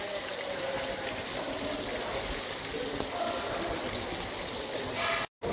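Steady running and trickling water from the cloister's pond fountain. It cuts out completely for a moment near the end.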